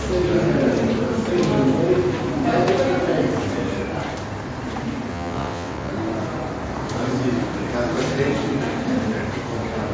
stere-atmo-schoeps-m-s-office
indoors office sounds empty space
indoors, office, sounds